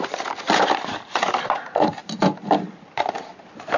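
Cardboard-and-plastic blister packaging of a die-cast toy truck being torn open and crumpled by hand: irregular crackles, rustles and snaps.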